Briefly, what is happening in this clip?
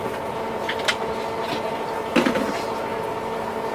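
Express passenger boat's engines droning steadily.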